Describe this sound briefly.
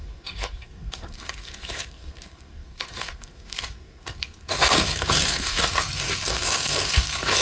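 Toy packaging being torn open and crinkled.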